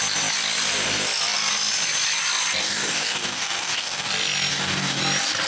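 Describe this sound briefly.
Reciprocating saw (Sawzall) with a metal-cutting blade cutting through a van's sheet-metal roof, with a steady high whine.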